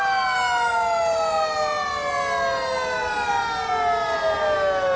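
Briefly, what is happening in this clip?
Several fire engine sirens wailing at once, overlapping and out of step, each rising and falling in pitch; some climb quickly and sink away slowly.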